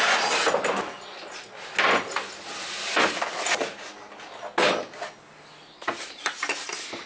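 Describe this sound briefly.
Irregular wooden knocks, clunks and scraping as plywood cabinet panels and a pine frame are handled and taken apart.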